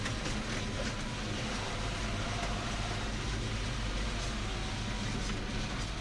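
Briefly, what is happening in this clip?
John Deere farm tractor driving, heard from inside its cab: a steady engine drone with frequent short rattles and knocks.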